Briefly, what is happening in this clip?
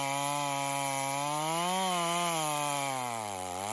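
Gas chainsaw cutting through a large pine log, its engine held under load with the pitch wavering as the chain bites.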